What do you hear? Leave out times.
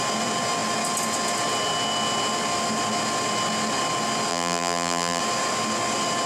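A 124-inch Bullard Dyn-Au-Tape CNC vertical turret lathe running under power with its table turning: a steady machine hum with several steady whining tones.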